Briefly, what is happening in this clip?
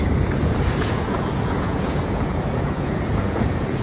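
Outdoor city street ambience while walking: a steady low rumble of traffic, mixed with wind on the microphone.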